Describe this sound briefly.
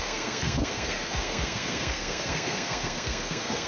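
Waterfall pouring close by: a loud, steady rush of falling water.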